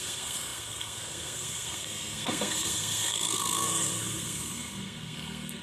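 Mitsubishi Canter truck cab door unlatched and swung open: a sharp latch click about two and a half seconds in, a smaller click just after, then a brief rustle of the door moving, over a low steady hum.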